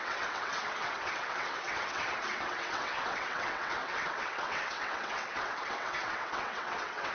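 Audience applauding, a roomful of people clapping steadily.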